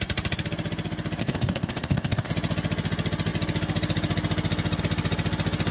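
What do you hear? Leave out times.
1976 Wisconsin twin-cylinder engine starting.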